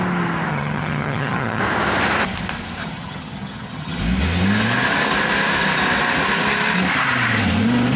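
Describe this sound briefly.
Turbocharged five-cylinder Audi engines launching from a standing start and accelerating hard.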